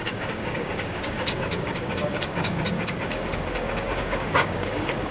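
Akita Inu dog panting faintly in quick, even breaths, with one sharper click a little before the end.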